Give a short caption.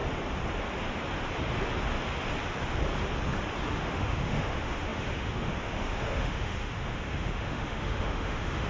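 Ocean surf breaking on a sandy beach, a steady rush of waves with no distinct single crash, with some wind on the microphone.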